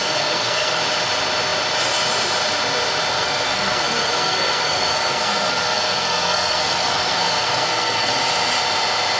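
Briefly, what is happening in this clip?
Radio-controlled 1:14-scale MAN semi-truck driving slowly: a steady mechanical whine from its electric drive and gearing.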